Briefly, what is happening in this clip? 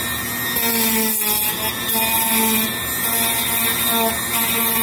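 Dremel rotary tool with a wheel bit carving foam insulation board.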